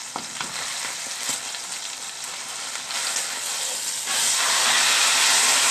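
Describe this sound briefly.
Pork leg searing in lard in a heavy aluminium pot, a steady high sizzle, with a few clicks and scrapes of a spatula against the pot as the meat is worked loose.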